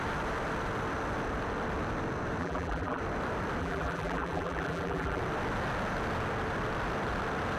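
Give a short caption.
FPV model aircraft's motor and propeller running at flying speed, heard through its onboard camera as a loud, steady rush of propeller and wind noise.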